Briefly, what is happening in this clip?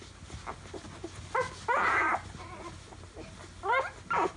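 Week-old Entlebucher puppies whining.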